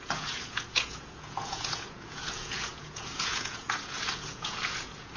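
Hand mixing grated cucumber with semolina (rava) in a stainless steel bowl: irregular short rustling and squishing sounds as the fingers work the wet mixture.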